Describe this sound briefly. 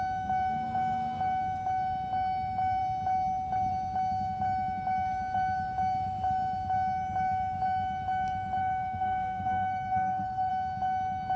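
Level-crossing warning alarm from the signal's loudspeaker.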